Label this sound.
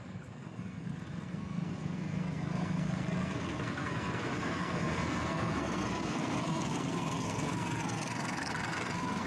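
train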